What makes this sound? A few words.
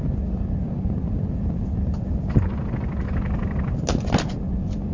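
room tone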